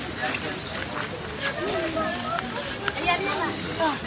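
People talking indistinctly, a low murmur of voices with no clear words.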